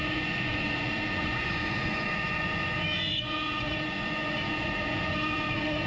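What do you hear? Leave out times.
CNC router spindle running with a steady high whine over cutting noise as a 90-degree V-bit carves letters into pine, with brief dips a few times.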